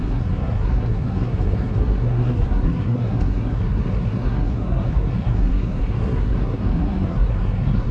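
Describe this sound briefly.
Steady in-cab drone of a truck cruising at highway speed: a deep, even engine hum under a constant hiss of tyre and road noise.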